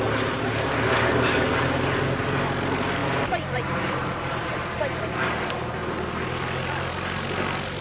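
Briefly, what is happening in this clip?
A fading whoosh.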